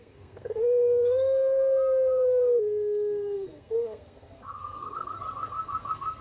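Puter pelung (Barbary dove, Streptopelia risoria) cooing: long, drawn-out held coos, the first stepping down in pitch near its end, each led in by a short note. Between them comes a higher, fast pulsing trill lasting about two seconds.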